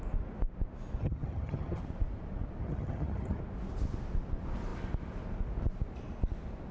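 Loud, gusting low rumble of air buffeting a clip-on lapel microphone, with no clear pitch.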